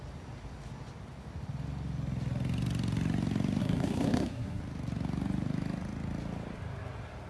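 Street traffic: a motor vehicle passes close, swelling up to its loudest about three to four seconds in and dropping away, then a second, quieter pass follows.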